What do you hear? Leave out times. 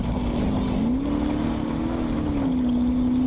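Competition safari car's engine heard from inside the cabin while driving, with constant engine and road noise.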